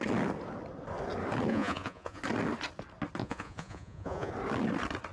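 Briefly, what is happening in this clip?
Skateboard wheels rolling on concrete, with repeated sharp clacks and scrapes of the board against a brick quarter pipe.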